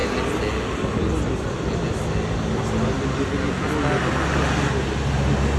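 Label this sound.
street traffic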